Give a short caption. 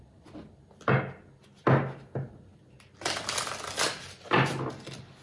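Tarot cards being handled: a few sharp snaps as cards are set down on the table.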